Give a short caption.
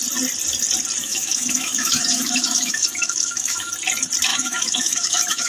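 Ginger-garlic spice paste sizzling in hot oil on high flame as pieces of raw chicken are added: a steady hiss with many small crackles.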